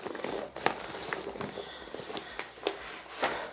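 Crinkly Dyneema laminate of a backpack being handled and spread open by hand, rustling and crackling with many small irregular clicks and a louder rustle near the end.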